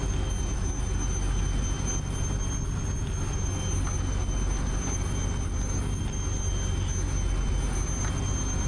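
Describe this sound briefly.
An engine running steadily at a constant speed, a loud low drone with a thin high whine held on one note.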